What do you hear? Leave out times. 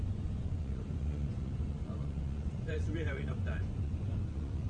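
Road and engine noise inside a moving van's cabin.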